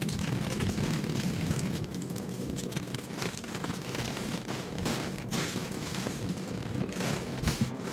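Chunks of gym chalk crunching and crumbling as hands squeeze and crush them, with gritty powder rustling between the fingers. Steady dense crackle, with a few sharper crunches standing out in the second half.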